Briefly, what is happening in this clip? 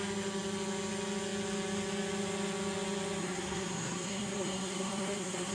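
Camera drone's propellers spinning up for takeoff.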